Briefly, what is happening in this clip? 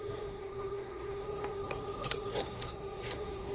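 Electric motor of a powered chair whining steadily as the seat is let down.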